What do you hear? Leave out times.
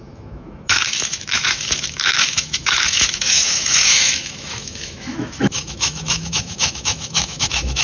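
A wooden hand spice grinder grinding over a bowl with a dense, gritty scratch.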